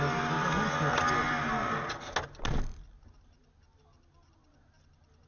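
Busy in-car sound with pitched tones and several sharp clicks, ending in one loud short thump about two and a half seconds in. After that the sound drops to near silence for the last three seconds.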